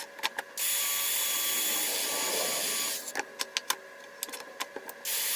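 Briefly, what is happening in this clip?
Angle grinder with a 120-grit flap disc grinding a steel forestry-mulcher tooth held in a vise.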